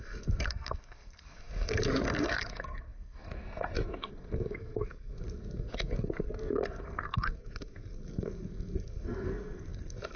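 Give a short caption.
Underwater sound picked up by a camera moving through the water.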